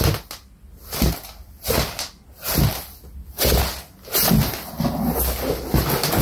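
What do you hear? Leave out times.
Cat playing in a cardboard box with a cloth tape measure on a wood floor.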